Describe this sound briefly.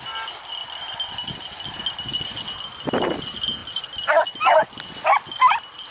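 A pack of beagles baying on a rabbit's scent trail.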